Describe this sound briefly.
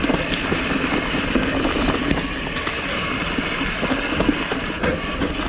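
Mountain bike riding fast down a dirt trail: steady tyre and wind noise, with the bike clattering on bumps and rocks in many short knocks.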